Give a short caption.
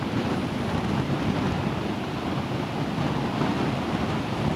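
Wind blowing across the microphone.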